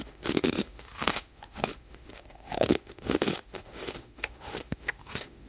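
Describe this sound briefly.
Close-miked chewing and crunching of refrozen crushed ice, a dense run of small cracking crunches.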